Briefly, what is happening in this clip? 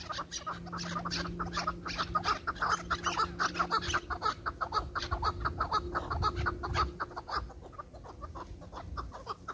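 Chukar partridges calling.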